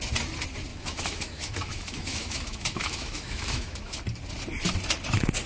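Hooves of a walking horse clopping on a bridge deck of steel mesh and grating, an irregular string of short, sharp knocks.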